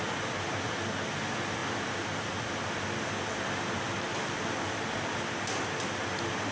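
Steady hiss of ventilation or air handling, with a single sharp click a little before the end.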